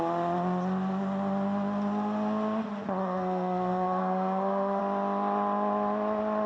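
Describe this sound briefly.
Rally car engines accelerating hard through the gears, one car after another.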